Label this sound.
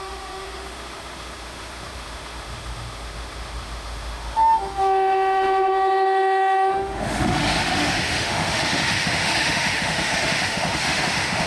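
train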